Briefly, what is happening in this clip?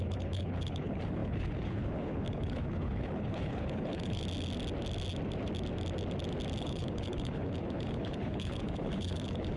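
Steady low drone of a moving road vehicle, with an insect chorus shrilling in a high steady band over it.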